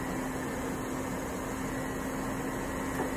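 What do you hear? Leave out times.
Steady hiss and a constant low hum of an air traffic control radio recording between transmissions.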